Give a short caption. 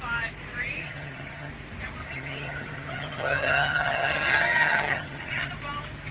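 Steady low drone of a moving bus heard inside its cabin, with passengers' voices over it.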